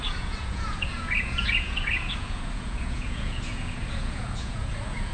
at the school, birds sound, sound of children, Dog barking